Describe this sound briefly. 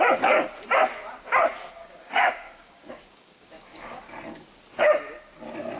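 Dogs at play barking.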